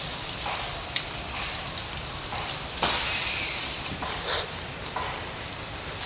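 Forest ambience: insects buzzing in short high-pitched bursts that come and go, over a steady low rumble, with a few faint rustles and snaps in the undergrowth.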